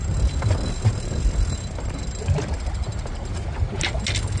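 Spinning reel being cranked to retrieve line against a hooked fish, with light rapid ticking from the reel over a steady low rumble. Two sharp clicks about four seconds in.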